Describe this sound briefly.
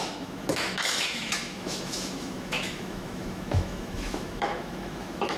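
Large sheets of background card being handled and shaken, with rustling and about half a dozen scattered sharp clicks and knocks.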